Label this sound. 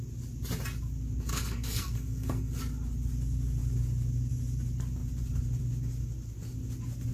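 sponge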